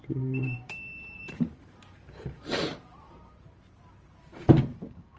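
Multimeter continuity beeper sounding while the angle grinder's switch is tested: a few short high chirps, then a steady high beep lasting under a second, which shows the switch conducts. Handling noise follows, then a sharp knock about four and a half seconds in, the loudest sound, and a short click near the end.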